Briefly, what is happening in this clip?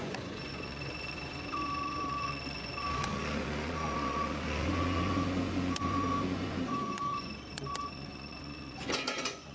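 A telehandler's diesel engine running.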